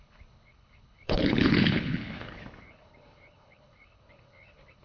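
A medium-size sutli bomb (twine-bound Indian firecracker) goes off with a single loud bang a little over a second in, its echo dying away over about a second and a half.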